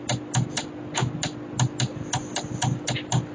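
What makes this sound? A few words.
computer clicks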